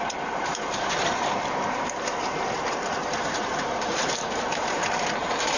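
Steady running noise of an idling vehicle, with scattered small clicks and rustles of things being handled.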